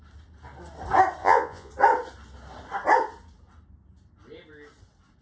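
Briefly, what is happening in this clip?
A dog barking: about seven short, sharp barks in two bursts.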